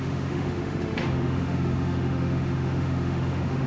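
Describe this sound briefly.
JCB backhoe loader's diesel engine running steadily under load while the backhoe bucket pulls out a tree stump.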